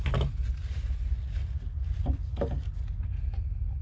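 Steady low rumble underneath, with a few brief scuffs of a gloved hand working epoxy into fiberglass cloth: one about a third of a second in and two just past two seconds.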